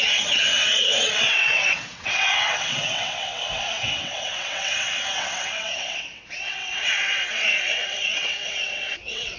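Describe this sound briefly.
A warthog's distress squeals as a lion drags it from its burrow.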